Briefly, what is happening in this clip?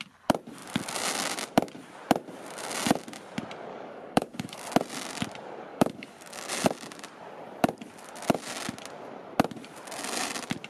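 A 61-shot 20 mm consumer firework battery firing shot after shot, beginning suddenly.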